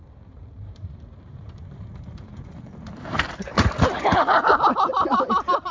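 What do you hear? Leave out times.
Bicycle tyres rolling over the wooden planks of a bridge deck, a low rumble that grows louder.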